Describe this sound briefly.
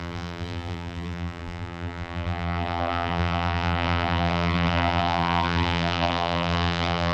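Jet airliner engines rumbling.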